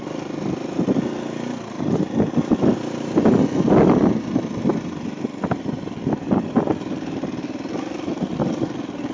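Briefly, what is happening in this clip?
KTM 350 EXC-F dirt bike's single-cylinder four-stroke engine running while riding a rough dirt trail.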